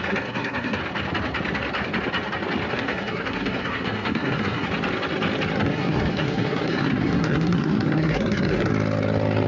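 A boat's Yanmar three-cylinder engine running steadily as the boat passes close by, its drone coming up over the second half and growing louder. Underneath is a constant rushing noise of wind and water.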